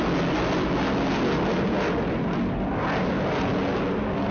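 Jet noise from a Eurofighter Typhoon's twin Eurojet EJ200 turbofans, loud and steady as the fighter flies its display overhead, with a rough crackle running through it.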